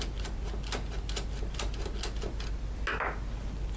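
Light metallic clicks and ticks of a screwdriver backing out a small screw from the metal chassis of a vintage tape drive mechanism. A louder double clack comes about three seconds in.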